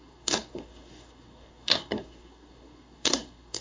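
Thick, glossy slime being poked and squeezed by fingers, giving sharp pops as pockets of trapped air burst. There are about five pops, some in quick pairs.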